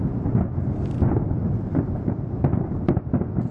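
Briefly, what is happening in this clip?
Aerial fireworks display: many shell bursts in quick succession, sharp bangs over a continuous low rumble.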